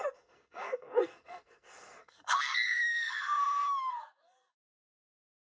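A woman whimpering in short, wavering sobbing cries, then a loud scream of about two seconds that drops in pitch near its end and cuts off.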